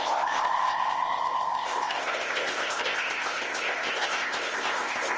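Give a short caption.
Audience clapping and cheering.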